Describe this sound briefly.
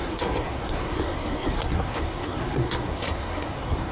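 Small wooden jigsaw puzzle pieces clicking and clacking against the tabletop and each other as hands pick them up, set them down and fit them together.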